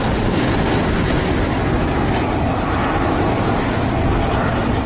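Small waves breaking and washing over a pebbly shore, with wind rumbling on the microphone.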